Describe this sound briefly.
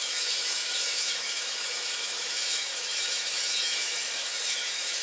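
Evolution Evosaw 355 chop saw running, its 355 mm toothed steel-cutting blade feeding slowly down through a 100 mm by 20 mm steel bar. The sound is a steady whir with a high hiss, neither rising nor falling.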